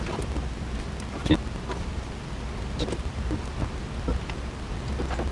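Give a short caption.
Wires and small connectors being handled under a car's dash: scattered light clicks and rustles, about five in all, over a low steady rumble.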